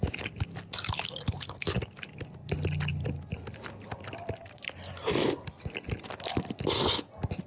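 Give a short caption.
A person eating thick jajangmyeon noodles in black bean sauce: wet chewing and noodle slurps go on throughout, with about eight sharper, louder slurps spaced irregularly.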